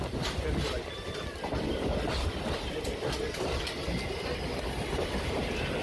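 DEMU passenger train running along the track, heard from its open doorway: a steady rumble with irregular clicks and clacks of the wheels over rail joints.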